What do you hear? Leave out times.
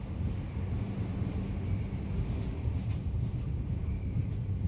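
Indian Railways LHB express train running at speed: a steady rumble of wheels on the rails with faint clickety-clack.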